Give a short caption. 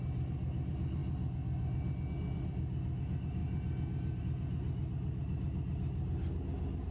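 Boosted GM full-size pickup's engine idling steadily, heard from underneath the truck close to the exhaust.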